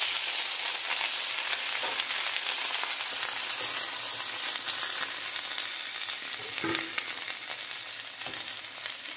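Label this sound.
frying vegetables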